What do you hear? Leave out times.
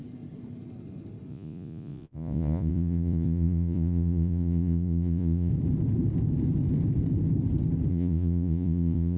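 Boeing 777-200 takeoff heard from inside the cabin: a steady, loud low rumble of the twin jet engines at high thrust.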